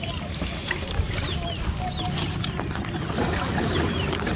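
Open-air ambience aboard a small wooden boat on the water: a steady low rumble of wind and water, with a few small knocks against the boat. Faint short high chirps are scattered through it.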